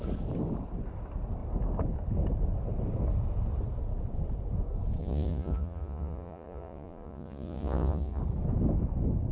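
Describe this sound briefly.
Strong wind, about 25 knots, buffeting an action camera's microphone in a steady low rumble, with brief hissing washes of choppy water.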